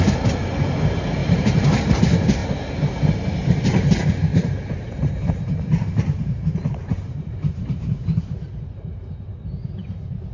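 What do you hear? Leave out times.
Empty container flat wagons of a freight train rolling past with a heavy rumble and rapid wheel clicks.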